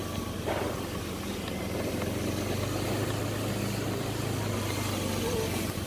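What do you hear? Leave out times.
Steady low mechanical drone of sawmill machinery running.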